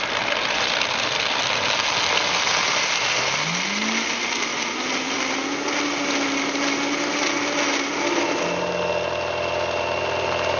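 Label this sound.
blender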